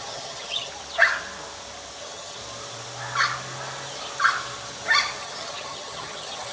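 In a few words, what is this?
animal call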